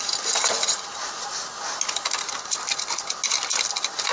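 Scattered small clicks and taps of hands handling the metal housing of an aircraft vertical gyroscope, turning the unit and working at a panel on its side; the clicks come thicker from about halfway in.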